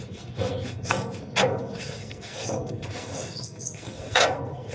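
Paintbrush swishing across a sign board in a few separate strokes, the loudest about four seconds in. A bird chirps a few times a little past the middle.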